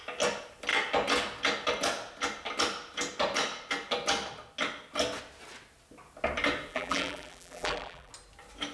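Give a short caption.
Steel parts clinking and knocking as a studded steel flange and other metal pieces are handled and set down on a steel press table.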